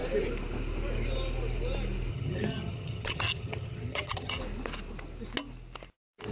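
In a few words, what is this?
truck engine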